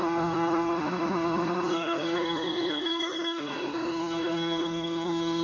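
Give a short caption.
Triton TRA-001 router running steadily at full speed in a router table, a constant motor whine with several steady tones.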